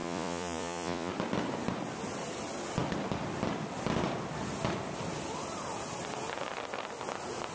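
Aerial fireworks shells bursting in quick succession: a run of sharp bangs about a second in and more between three and five seconds, then smaller, quicker pops near the end, over a steady background hiss.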